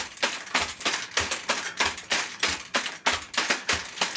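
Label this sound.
robot legs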